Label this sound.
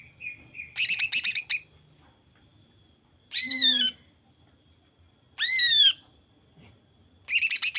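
leafbird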